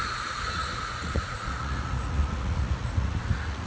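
Outdoor ambience: low wind rumble on a phone microphone, with a faint steady high tone in the distance that fades out about three seconds in.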